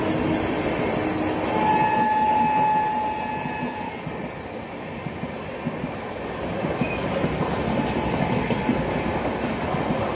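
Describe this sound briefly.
Indian Railways WAP-7 electric locomotive and its passenger coaches passing at speed, wheels rumbling and clacking over the rail joints.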